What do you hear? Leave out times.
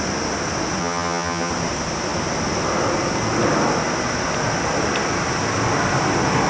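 Steady outdoor woodland ambience: a low rumble of distant city traffic with a continuous high-pitched drone of insects over it.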